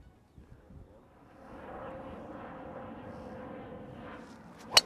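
A driver's clubface striking a teed-up golf ball: one sharp crack near the end, over a steady background drone.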